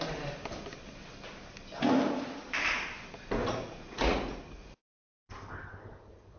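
A door being shut, among several sharp knocks and bumps between about one and a half and four and a half seconds in. The sound drops out for a moment just after that.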